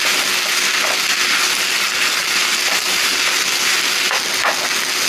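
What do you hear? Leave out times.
Rice, beef, egg and kimchi sizzling in a nonstick frying pan as they are stir-fried with a wooden spatula.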